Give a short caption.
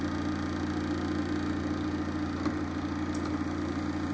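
Steady low hum of several stacked tones over a faint hiss, from the tin-can thermoacoustic engine running on its induction-cooker heater.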